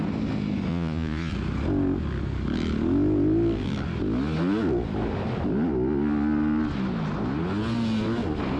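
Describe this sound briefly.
Motocross bike's engine heard from on board at race pace, its pitch climbing and dropping again and again as the rider works the throttle and shifts through the gears, with rushing air and dirt noise underneath.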